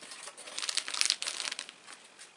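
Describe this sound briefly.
Unboxing sounds: scissors cutting packing tape and cardboard flaps being handled.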